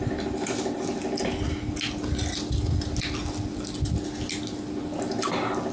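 Pani puri being eaten by hand: crisp puri shells crackle as they are poked open and dipped into a steel bowl of pani, with small wet squishes. There is a louder wet crunch near the end as one goes into the mouth.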